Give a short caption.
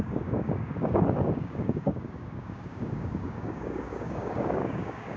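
Wind buffeting a phone's microphone in irregular gusts, a rough low rumble that swells and dips.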